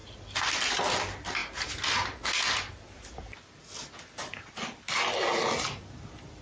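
Two spoons scraping and tapping against each other and the bowl as lumps of soft biscuit dough are scooped out and set down on a baking tray, in several short scrapes and clicks with a longer scrape near the end.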